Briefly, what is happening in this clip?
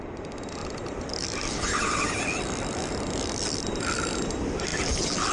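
Fishing reel's drag clicking rapidly as a hooked salmon runs and pulls line off the spool.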